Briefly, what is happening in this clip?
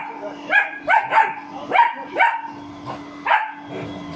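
Young German Shepherd barking at a robot vacuum, about eleven sharp barks in irregular spurts. The robot vacuum's faint steady hum runs underneath.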